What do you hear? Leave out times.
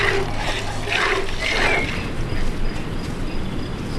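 Milk being hand-squirted from a cow's teats in short, sharp jets.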